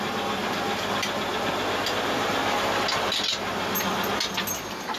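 1948 Chevrolet Thriftmaster pickup's 216 cubic-inch straight-six idling steadily, heard from inside the cab, with a few light knocks and clicks over it.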